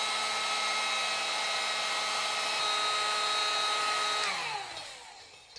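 Electric heat gun running, shrinking heat-shrink tubing over a battery cable lug: its fan motor gives a steady whine. About four seconds in it is switched off and winds down, falling in pitch, and a sharp click follows near the end.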